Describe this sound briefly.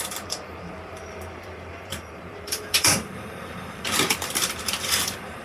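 Crinkling and rustling of a plastic food packet being handled and torn open, in two spells.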